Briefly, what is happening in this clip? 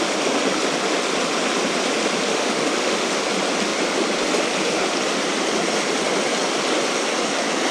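A shallow, rocky mountain creek running over stones: a steady rush of flowing water.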